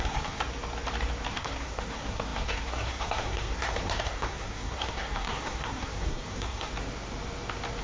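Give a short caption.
Typing on a computer keyboard.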